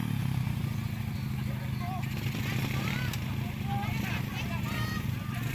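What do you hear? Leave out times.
Dirt-bike engines running and revving up and down as off-road motorcycles ride through, with many spectators talking and calling out over them.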